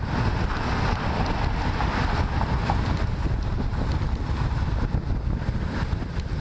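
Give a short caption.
Heavy wind buffeting an action-camera microphone held low while skating fast, mixed with the rumble of inline skate wheels rolling on asphalt.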